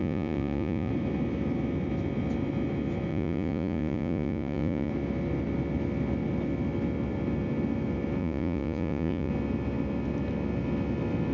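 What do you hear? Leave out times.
Cabin noise of an Airbus A319 in flight, heard over the wing: a steady, loud rumble of engine and airflow from its CFM56-5B5 turbofans, with a steady whine of several tones above it.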